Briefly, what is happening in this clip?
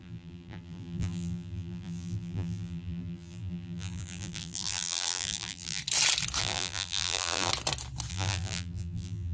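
Foil wrapper of a Topps Chrome trading-card pack being torn open and crinkled.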